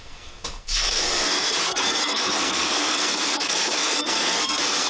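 Garden hose spray nozzle running water into a plastic tub: a steady spraying hiss that starts about a second in.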